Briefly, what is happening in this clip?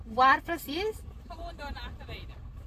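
People talking inside a slowly moving car, over the steady low rumble of the car's engine and tyres.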